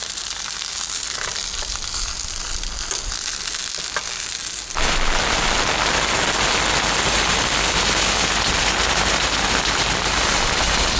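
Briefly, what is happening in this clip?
Heavy rain falling, a dense hiss with scattered drop ticks.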